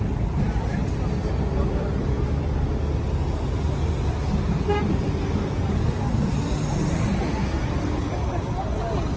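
Busy street traffic noise with the chatter of a crossing crowd, and a brief horn toot about four and a half seconds in.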